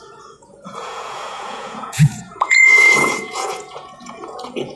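A person slurping instant ramyun noodles off a fork, with a sharp metallic clink against the bowl a little past halfway that rings on for about a second.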